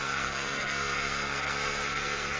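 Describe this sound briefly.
Motorcycle engine heard from the rider's own bike as it rides along.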